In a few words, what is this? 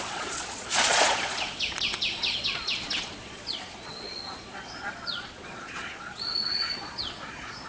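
cast net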